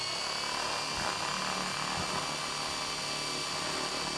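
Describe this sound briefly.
Pneumatic reciprocating air saw cutting through a plastic grille shell.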